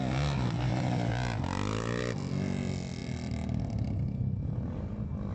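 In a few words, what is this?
motorcycle engine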